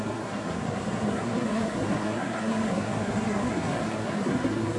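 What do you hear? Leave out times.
Inclined (funicular-style) elevator car in motion along its track, heard from inside the car: a steady mechanical hum with a constant low drone and a few steady higher tones, unchanging throughout.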